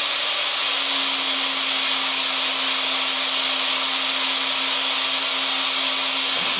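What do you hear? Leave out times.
Craftsman 2 hp router running on a CNC machine as its bit cuts into a cedar fence picket: a steady, loud whine.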